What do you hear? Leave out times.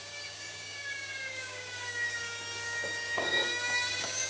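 Hand tool work on wood: scattered knocks.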